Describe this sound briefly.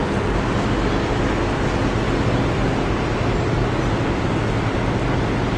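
Self-unloading lake freighter passing close by, its diesel engine running with a steady low rumble and hum.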